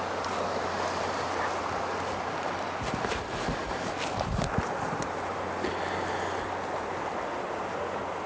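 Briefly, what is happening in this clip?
Steady rush of a creek running.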